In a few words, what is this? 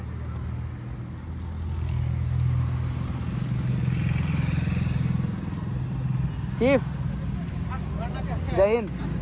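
motorcycle engine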